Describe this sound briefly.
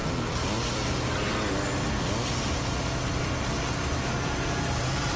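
Motorcycle engines revving hard at speed, their pitch rising and falling again and again over a steady low engine drone.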